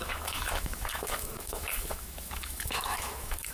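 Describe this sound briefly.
Close-miked eating: biting into and chewing pieces of chicken in spicy red curry, with many short, wet mouth clicks and smacks at an irregular pace.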